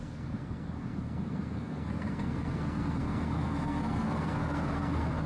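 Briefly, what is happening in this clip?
Irish Rail 29000 class diesel multiple unit passing close by.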